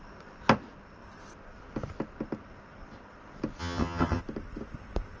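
A series of sharp, irregular knocks and taps: a loud one about half a second in, a quick cluster a second later, and more towards the end, over a faint steady hiss.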